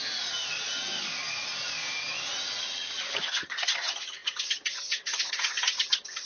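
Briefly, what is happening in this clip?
An angle grinder with a wire cup brush running against the cast-iron lathe bed, its whine wavering in pitch under load.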